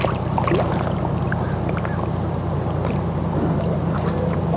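A small hooked fish splashing and thrashing at the water's surface beside a float tube in the first second, then weaker splashes and drips, over a steady low hum.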